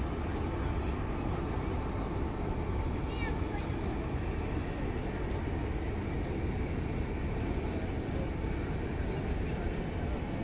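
Outdoor city ambience: a steady low rumble with faint voices in the distance.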